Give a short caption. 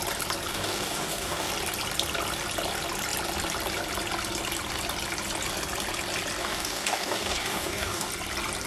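Tiered bowl cascade fountain running: water trickling and splashing steadily from bowl to bowl and into the basin at the foot.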